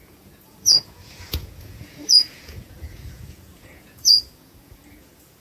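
Small aviary parrot giving three short, high chirps, a second or two apart, with a single light knock between the first two.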